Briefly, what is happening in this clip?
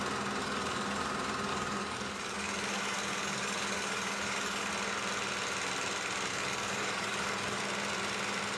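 Milling machine running a fly cutter fitted with a left-hand turning tool, cutting across the face of steel flat-bar blanks.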